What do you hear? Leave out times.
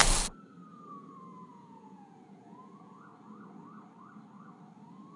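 A distant emergency-vehicle siren wailing, its pitch sliding slowly down and up.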